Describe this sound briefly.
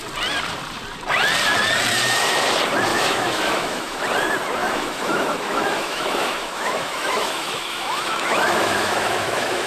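Traxxas X-Maxx 8S brushless electric monster truck driving hard through a muddy puddle, its tyres throwing up splashing, spraying water.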